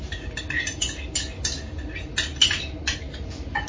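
A small spoon clinking and tapping against a bowl and seasoning containers: a string of short, irregular clinks while seasonings are measured into a shrimp marinade.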